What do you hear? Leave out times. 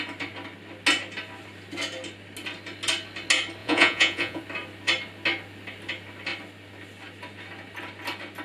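Irregular metallic clicks and clinks of small parts and hand tools being handled against a Parkside bandsaw's table and housing during assembly, over a faint low steady hum.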